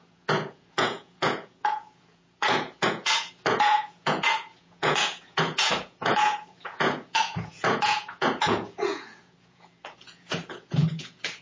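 Table tennis rally: a ping-pong ball clicking sharply off the paddles and the table in quick alternation, about two to three hits a second. The rally stops near nine and a half seconds in, followed by a few fainter ticks.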